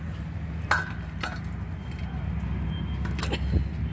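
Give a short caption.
Tomatoes set by hand into a stainless steel plate.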